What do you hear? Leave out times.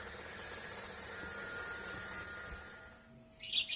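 A steady hissing background with faint tones coming and going.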